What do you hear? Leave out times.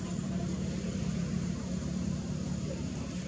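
A steady low engine hum.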